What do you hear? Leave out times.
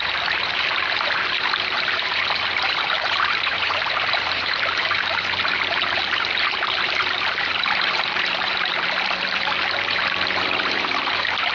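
A small garden pond's waterfall spilling from an upper basin and its fountain bubbler splashing: a steady, even rush of falling water.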